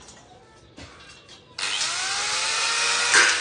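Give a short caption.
A few sharp metal clinks.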